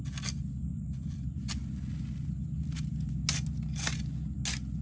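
A hand hoe chopping and scraping into dry soil, about eight strokes at an uneven pace, loosening the ground and cutting out weeds around a young tree's base. A steady low rumble runs underneath.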